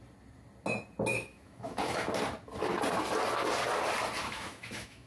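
A metal spoon clinks twice against a cooking pot with a short ring, followed by a few seconds of dishes and utensils clattering and scraping, and a single knock near the end.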